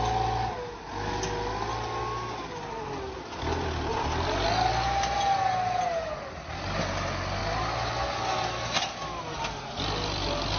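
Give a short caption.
Diesel engine of a dump truck running while its tipper bed empties a load of soil.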